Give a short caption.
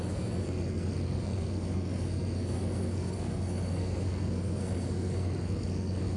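A car driving at highway speed through a sandstorm, heard from inside the cabin: a steady, loud, low drone of engine, tyre and wind noise with no breaks.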